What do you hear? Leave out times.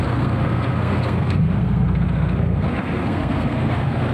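Small crew boat's engine running steadily under way, with wind buffeting the microphone.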